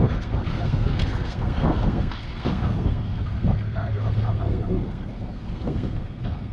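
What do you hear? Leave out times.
Boat engine idling with a low steady hum, with wind buffeting the microphone and water splashing at the hull.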